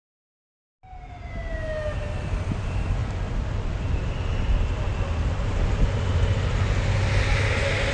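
Busy street ambience: traffic rumble with wind buffeting the microphone, starting after about a second of silence. As the sound comes in, a short falling tone, like the tail of a siren, dies away.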